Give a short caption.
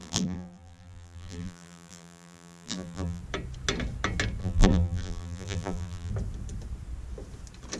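Hand pop-rivet gun being squeezed repeatedly to set rivets through a blower's steel mounting flange into a steel panel: metallic clacking and rattling, with several sharp snaps as the rivets set.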